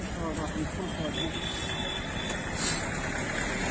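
Busy street traffic with motor vehicles running and indistinct voices in the crowd, with a brief high hiss near three seconds in.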